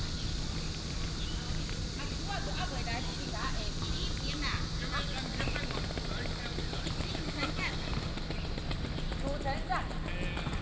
Haishan Rd., Tucheng Dist. - In the small park
In the small park, Close to school, Bird calls, Cicadas called
Binaural recordings
Sony PCM D50 + Soundman OKM II